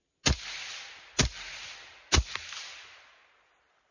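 Three gunshots from an 11.5-inch AR-15 pistol, fired about a second apart, each sharp report trailing off in an echo.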